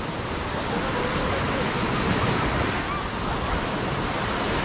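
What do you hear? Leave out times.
Sea waves washing onto a beach.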